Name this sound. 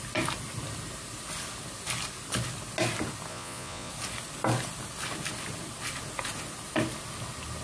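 spatula and wok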